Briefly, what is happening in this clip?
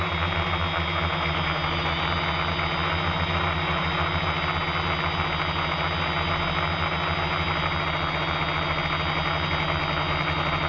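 Electric motors and propellers of a Quanum Venture FPV multirotor running steadily in cruising flight, heard from the onboard camera as a constant hum with several held high tones over an even rushing noise.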